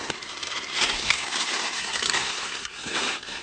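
Newspaper being crumpled and crinkled by hand, a dense papery crackle.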